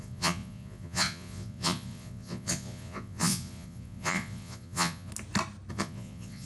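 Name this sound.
slime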